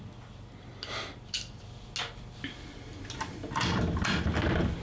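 Clicks and knocks of plastic and metal parts being handled as a trip unit is fitted into a moulded case circuit breaker. At first there are a few light separate clicks, then a busier run of louder knocks starts a little before four seconds in.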